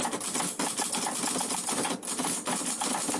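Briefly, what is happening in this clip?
Clover 747TF manual typewriter typed fast: rapid runs of typebar strikes in bursts with brief pauses.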